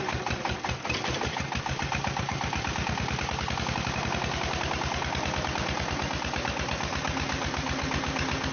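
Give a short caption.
Single-cylinder diesel engine of a two-wheel walking tractor running steadily with an even, rapid beat of firing strokes as it hauls a heavily loaded trailer up a dirt slope.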